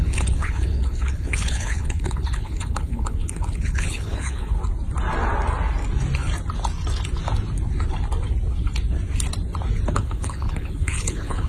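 Baby macaque biting and chewing strawberries: irregular small wet clicks and smacks throughout, over a steady low rumble.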